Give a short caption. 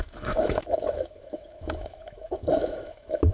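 Water sloshing and gurgling heard through an underwater camera, muffled, over a steady hum, with a few sharp knocks.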